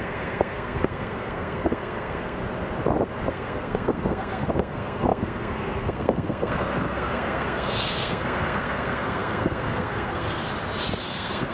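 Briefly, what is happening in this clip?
Utility boom truck's engine running steadily to drive the hydraulic crane as it moves a broken power pole, with wind buffeting the microphone and scattered knocks.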